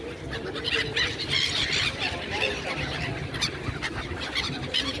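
A flock of gulls calling, many short, high squealing cries overlapping one another, thickening about a second in as the birds crowd in for food.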